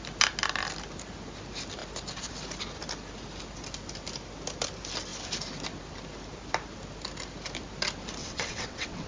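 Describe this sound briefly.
Scraps of paper being handled close by: soft rustling and crinkling with short, crisp paper noises in irregular bursts.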